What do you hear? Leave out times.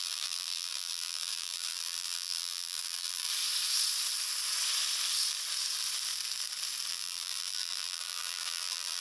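Pork pieces sizzling in hot oil in a small cast-iron skillet, a steady frying hiss.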